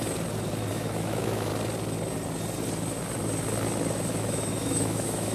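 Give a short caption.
Helicopter running on the ground.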